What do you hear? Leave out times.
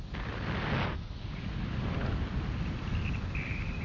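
Wind rushing and buffeting over the camera microphone in flight under a tandem paraglider, a steady low rumble.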